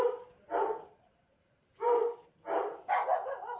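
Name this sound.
dog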